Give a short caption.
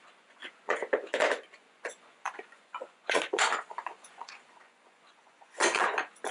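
Hard plastic parts of a small drip coffee maker being handled. A quick run of clicks comes first.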